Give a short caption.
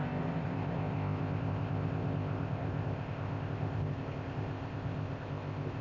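ThyssenKrupp traction elevator car travelling upward, heard from inside the cab: a steady low hum over an even rushing noise of the ride and cab fan.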